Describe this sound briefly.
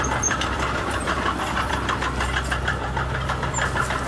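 Diesel engine of a small crawler bulldozer running hard under a steady clatter of clicks.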